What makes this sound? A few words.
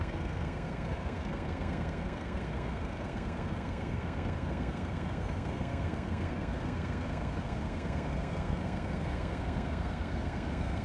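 engine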